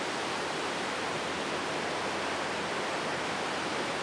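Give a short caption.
Hudson Brook's water rushing through a narrow marble gorge.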